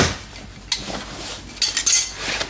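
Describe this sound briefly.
Irregular metallic knocks, taps and clinks as a tool is driven against the leftover rivet remains in a minivan's inner door panel to break their heads off.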